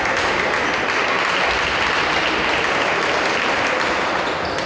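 Spectators applauding a point just won in a table tennis match: dense clapping that fades out near the end.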